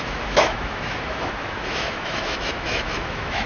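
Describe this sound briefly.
Steady hiss with scattered light clicks and taps of an aluminium engine cover and plastic fuel-pump hoses being handled on a workbench.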